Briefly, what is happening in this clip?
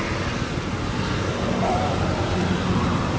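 Steady low rumble of vehicle noise.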